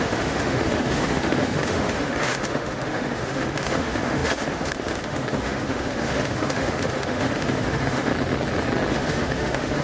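Heavy rain falling steadily on an umbrella held overhead and on the flooded water around it, with a few sharper taps about two and a half and four and a half seconds in.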